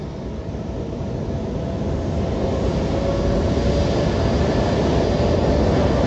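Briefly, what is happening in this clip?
Delta jet airliner's engines spooling up as it begins its takeoff roll.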